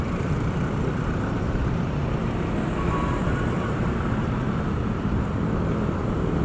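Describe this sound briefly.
Motorcycle running at road speed, heard through an action camera mounted on the bike: a steady low engine and road noise mixed with wind rushing over the microphone.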